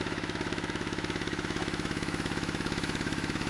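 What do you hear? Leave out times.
Sawmill saw machine running steadily: its motor and belt-driven pulley make a constant low drone.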